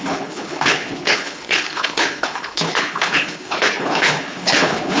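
Small plastic wheels rolling over floor tiles in irregular clicks and scrapes, from a toddler's ride-on toy car and a kick scooter.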